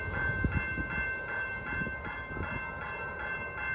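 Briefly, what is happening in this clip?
Railroad crossing bell dinging rapidly and steadily while a San Diego MTS trolley passes.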